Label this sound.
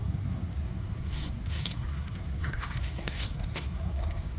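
charcoal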